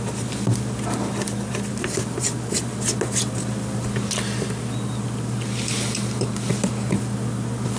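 Scattered light clicks and taps from hands handling a small plastic Garmin Nuvi GPS unit and its tiny back-panel screws on a tabletop, the sharpest click about half a second in. A low steady hum runs underneath.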